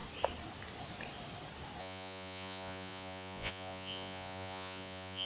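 Insects trilling: a steady high-pitched trill that stops and starts, in stretches of half a second to a second and a half with short gaps between.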